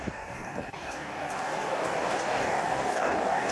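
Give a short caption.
Passenger train hauled by a ChS7 electric locomotive running through a station at speed: a steady rushing noise with the coach wheels clattering over the rail joints.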